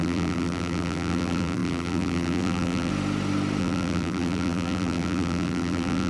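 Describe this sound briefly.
Engine of a 2020 Toyota Supra, fitted with a Precision 6262 top-mount turbo, idling steadily.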